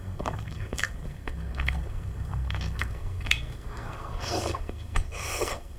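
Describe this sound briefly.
A person chewing soft Indian sweets close to the microphone: irregular mouth clicks and smacks throughout, over a steady low hum.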